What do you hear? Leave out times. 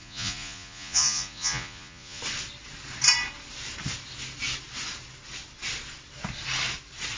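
Clear plastic food-handling gloves crinkling and rustling in short, irregular bursts as hands press and shape ground meat into burger patties.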